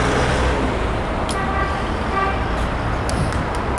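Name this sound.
road traffic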